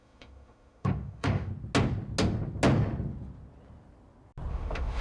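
Hammer driving a nail into plywood siding: five sharp blows about half a second apart.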